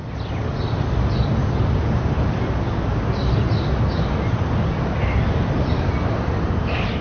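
Steady low hum of distant city traffic, with short high bird chirps scattered over it about a dozen times.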